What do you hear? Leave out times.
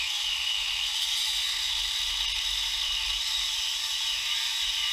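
Handheld angle grinder with a cut-off disc cutting into a steel bolt on a torque converter's flex plate: a steady, high-pitched grinding.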